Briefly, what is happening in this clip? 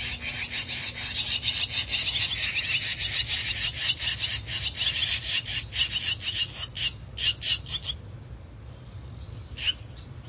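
A brood of barn swallow nestlings, about eighteen days old, giving rapid, overlapping begging chirps.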